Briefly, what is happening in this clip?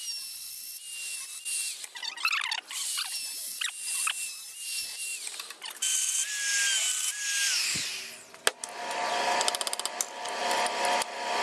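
Power tools working steel rod.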